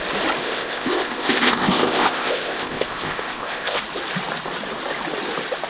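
Fast water rushing and splashing down a narrow, rocky irrigation ditch, a steady hiss.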